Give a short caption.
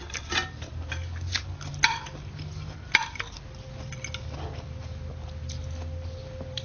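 Close-up eating sounds: chewing mouthfuls of rice vermicelli, with scattered sharp clinks and scrapes of a metal fork against a ceramic plate.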